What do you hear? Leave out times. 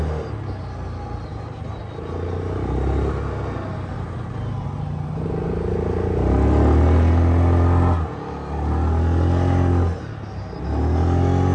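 ATV engine running under throttle, revving up and easing off repeatedly; its pitch climbs as the quad pulls up a grassy bank.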